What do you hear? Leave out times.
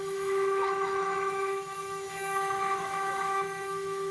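CNC router spindle running with a steady high-pitched whine while its cutter mills a pocket into a metal mould plate; the loudness swells and dips a little as the tool moves through the cut.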